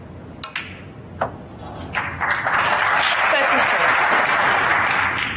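Snooker shot: sharp clicks of cue tip on cue ball and cue ball on a red close together, a further knock about a second later, then audience applause for about three and a half seconds.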